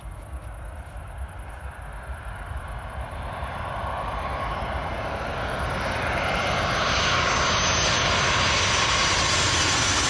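Airbus A320 jet airliner on final approach to land, its engines growing steadily louder as it closes in and peaking as it passes low overhead near the end. A faint whine rides on top of the rush.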